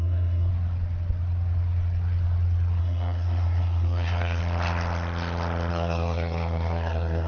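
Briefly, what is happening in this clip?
Light single-engine propeller planes (high-wing Cessnas) at take-off power.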